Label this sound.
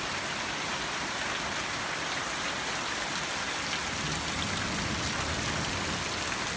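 rain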